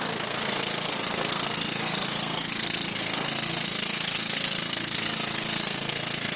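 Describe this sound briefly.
Motorboat engine running steadily at speed while towing, a constant drone mixed with rushing wind and water noise.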